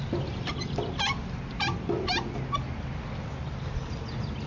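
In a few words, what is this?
animal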